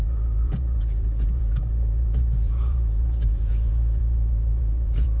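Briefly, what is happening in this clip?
Steady low rumble of a Mitsubishi Lancer idling, heard from inside the cabin.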